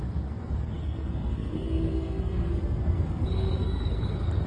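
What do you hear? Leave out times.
Steady low rumble of street traffic.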